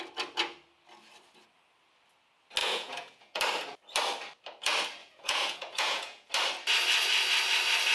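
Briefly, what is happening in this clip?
Air-powered right-angle die grinder with a small sanding disc grinding welded steel.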